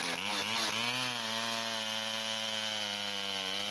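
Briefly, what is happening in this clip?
A vintage Stihl Contra chainsaw's single-cylinder two-stroke engine, test-run during carburettor adjustment.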